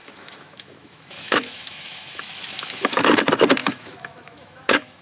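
Airsoft L96 bolt-action sniper rifle firing two sharp shots about three and a half seconds apart, with clattering and rustling between them.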